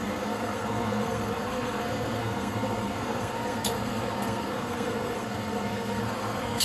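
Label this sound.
pressure cooker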